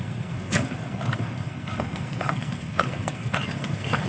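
Footsteps on the ground: a series of short knocks about every half second, over a low steady hum.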